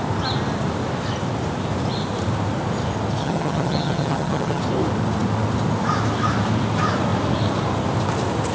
Matoska Park - Matoska Park Part 1
The sound of a warm March day at Matoska Park in White Bear Lake, MN
15 March 2022, ~14:00